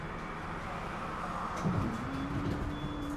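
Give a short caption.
Tram running along its line: steady rolling noise of wheels on rails under the hum of the electric traction motors.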